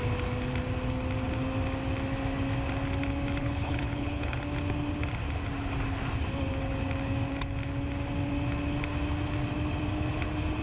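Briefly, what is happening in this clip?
Kawasaki Ninja ZX-10R inline-four engine under way on the road, its note climbing slowly and stepping down at several upshifts, with heavy wind rush on the microphone.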